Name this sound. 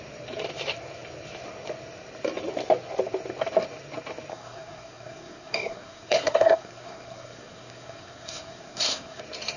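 simmering pot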